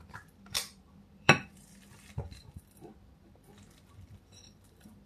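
Stainless steel ice cream scoop clinking against a glass mixing bowl and a ceramic dish while portioning raw meatball mixture. Two sharp clinks come about half a second in, the second one the loudest, followed by a few lighter taps and clicks.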